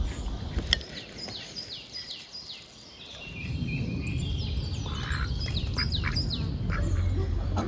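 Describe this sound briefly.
Farmyard ambience: domestic fowl calling, with small birds chirping over a low rumble.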